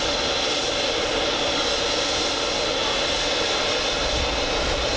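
Boeing 737-200's Pratt & Whitney JT8D turbofan engines running at idle: a steady jet rush with a high whine held at one pitch.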